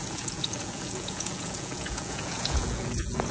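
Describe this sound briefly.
Sliced ripe plantains frying in hot oil in a pan: a steady sizzle with small scattered crackles and pops.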